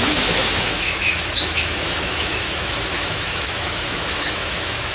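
Steady rain falling, with a few sharper taps of single drops, one just before the end.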